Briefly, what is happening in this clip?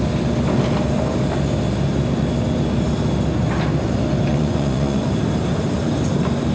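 SANY mini excavator's diesel engine running steadily under load, with a steady hydraulic whine as the arm digs and swings.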